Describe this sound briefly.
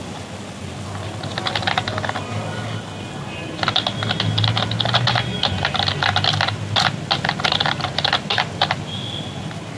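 Typing on a computer keyboard.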